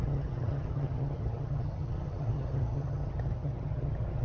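Motorcycle engine running steadily as it rides along, with road noise.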